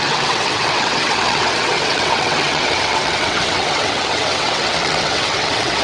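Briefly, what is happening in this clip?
Small artificial waterfall splashing steadily over rock ledges into a pool, an even rush of falling water.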